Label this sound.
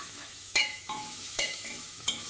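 frying food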